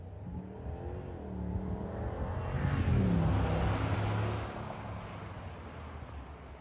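2022 Subaru Forester Wilderness's flat-four engine and tyres as it weaves through a cone slalom and passes close by. The engine note rises and falls as it steers, is loudest around the middle, then fades away.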